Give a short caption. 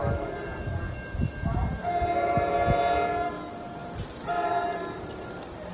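Multi-note horn of an approaching NJ Transit commuter train blowing the grade-crossing signal: two long blasts, a short one.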